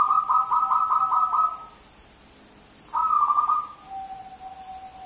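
Local wild-type zebra dove (perkutut) cooing: a rapid run of staccato notes for about two seconds, a shorter run a second later, then one long, fainter, steady low note.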